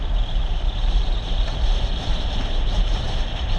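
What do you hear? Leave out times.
Steady low rumble of road and wind noise heard from the follow car rolling downhill at speed.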